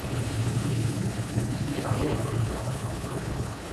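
Pineapple rings frying in brown sugar in a skillet, with a steady hiss over a loud, steady low hum.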